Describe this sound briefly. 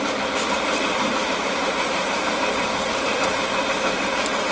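A steady engine-like running noise with a few faint fixed tones, from a motor nearby.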